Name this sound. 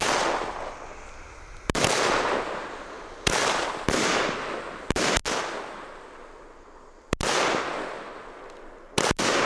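fireworks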